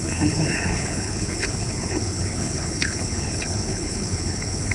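Eating a cup of hot noodle soup: a spoon worked in the cup and broth sipped from the rim, with a few sharp little clicks, over a steady high hiss.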